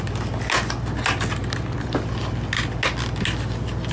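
Crackles and snaps of a small screen-protector package being handled and opened by hand: about six sharp, separate sounds, the loudest a little under a second in.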